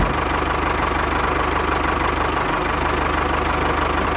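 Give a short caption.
Diesel tractor engine sound running steadily with a fast, even chug.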